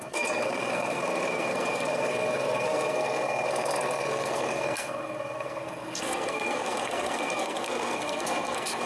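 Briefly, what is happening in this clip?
Vertical milling machine cutting aluminum flat bar: the spindle's high whine with the cutter's chatter.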